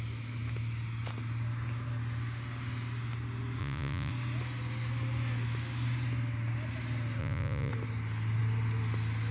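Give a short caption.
A steady low engine drone, slowly growing louder, with a faint hiss above it.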